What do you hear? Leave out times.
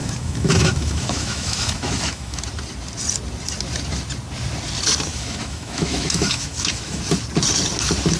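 Irregular rustling with scattered clicks and knocks as a wiring harness, plastic connectors and a rear-washer hose are handled and pulled through the tailgate's wiring channel, over a low steady hum.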